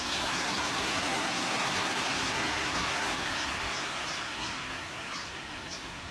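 Small waves breaking and washing up the beach, a steady hiss of surf that swells in the first couple of seconds and then eases off. Faint high ticks repeat about twice a second through the middle.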